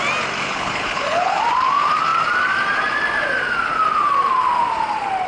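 Ambulance siren sounding one slow wail: the pitch rises for about two seconds, then falls away steadily.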